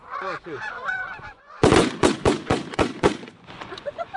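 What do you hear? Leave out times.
A flock of Canada geese honking, the calls thickening as they come in.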